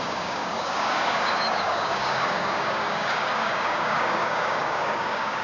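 Distant jet engine noise from an Iberia Airbus A340 rolling out on the runway after landing: a steady rush that swells slightly about half a second in. A few bird chirps come through over it.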